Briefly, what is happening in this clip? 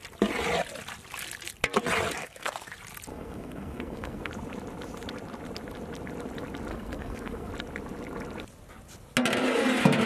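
Thick prawn gravy in a large aluminium pot being stirred with a ladle in loud sloshing bursts.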